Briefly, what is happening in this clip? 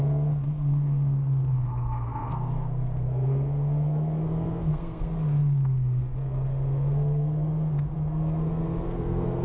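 Ford Escort RS Cosworth's turbocharged four-cylinder engine accelerating hard through the gears, heard from inside the cabin. The revs climb in each gear and drop sharply at each shift, several times over.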